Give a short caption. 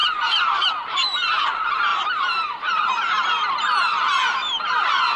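A flock of gulls calling all at once: many short, overlapping cries in a dense, unbroken chorus.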